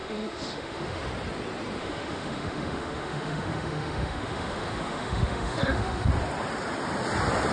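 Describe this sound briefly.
Surf washing onto a sandy beach.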